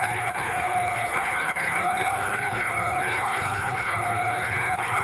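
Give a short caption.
Silver Car S2 race car's engine, heard from inside the cockpit.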